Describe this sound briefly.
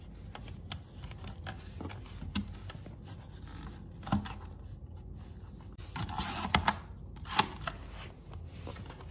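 Paper being handled and cut on a paper trimmer: sheets rustling and sliding, with scattered sharp clicks and taps from the trimmer.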